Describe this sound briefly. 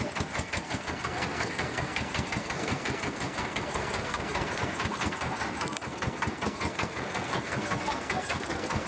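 Engine of a klotok, a motorised wooden river boat, running with a fast, even chugging, the sound the boat is named after.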